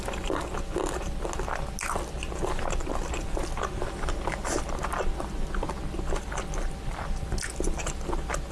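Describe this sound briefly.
Close-miked chewing and biting of fried chicken: a continuous run of crunching and small mouth clicks, with a few sharper crunches as bites are taken.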